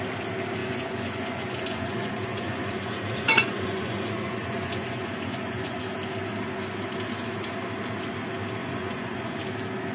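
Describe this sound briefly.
Steady kitchen hum with a constant low tone throughout, broken by a few sharp clinks.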